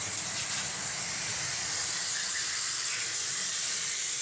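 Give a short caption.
Garden-hose spray wand jetting water through the fins of an air-conditioner condenser coil.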